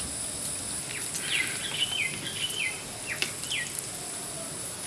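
A bird giving a run of quick falling chirps from about one and a half to four seconds in, over a steady high insect hum.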